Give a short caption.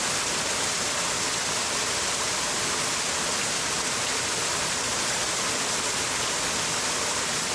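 Small waterfall pouring over a rock ledge into a shallow stream pool, a steady rushing noise with no break.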